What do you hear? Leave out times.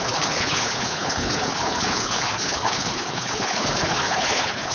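Heavy rain and hail of a hailstorm pelting down, a loud, steady, dense patter of countless impacts.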